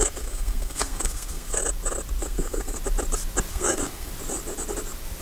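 Hongdian 1845 fountain pen's number 6 steel nib scratching across notebook paper in short, irregular strokes as handwriting is written. The nib is a little scratchy in both directions, which is audible on the page.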